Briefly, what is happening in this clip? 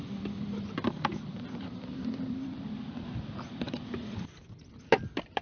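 Knocks and taps of a wooden template being handled against a soffit and marked around.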